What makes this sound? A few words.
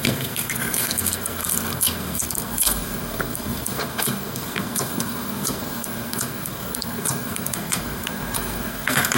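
putty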